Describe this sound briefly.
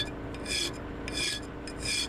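A powered belt file runs against a metal plate held in a vice.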